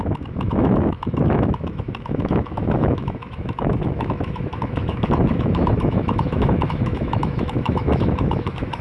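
Shod hooves of a Mangalarga Marchador colt clip-clopping on asphalt in the marcha picada, a quick, even four-beat gait. The hoofbeats come at about four to five a second and are clearest in the second half.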